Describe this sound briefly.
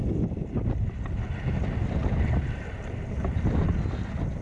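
Wind buffeting the microphone of a selfie-stick action camera on a tandem paraglider in flight.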